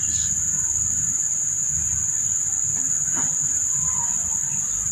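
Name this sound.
insects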